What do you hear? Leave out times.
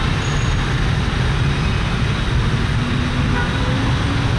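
Steady city street traffic, mostly motor scooters and cars passing close by.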